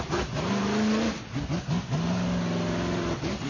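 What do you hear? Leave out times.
Off-road tube-chassis buggy's engine revving hard under load on a steep dirt climb, its pitch swinging up and down.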